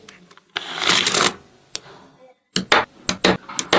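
Small magnetic balls clicking as they snap onto a slab of magnet balls. A brief rattling scrape comes about a second in. In the last second or so a quick run of sharp clicks follows as a strip of balls is pressed into place.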